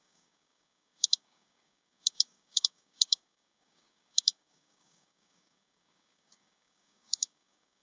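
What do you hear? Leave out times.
Computer mouse clicks: about seven short, sharp double clicks, each a button press and release, spread irregularly with near silence between.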